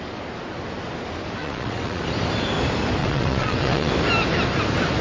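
Ocean surf washing onto a beach, an even rushing that grows louder; from about three and a half seconds in, a run of short high bird calls comes in over it.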